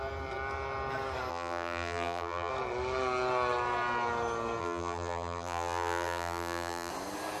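Propeller engine of a large radio-controlled aerobatic model plane flying overhead, its pitch sliding up and down as the plane manoeuvres and the throttle changes.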